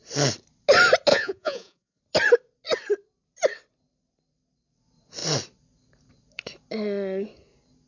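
A boy laughing in a string of short, cough-like bursts, then one more burst after a pause and a brief held voiced sound near the end.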